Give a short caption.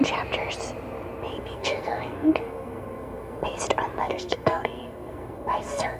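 A person whispering, in short broken phrases.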